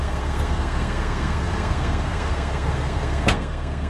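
Heavy tow truck's diesel engine running steadily while its underlift is being positioned, with one sharp metallic knock about three and a half seconds in.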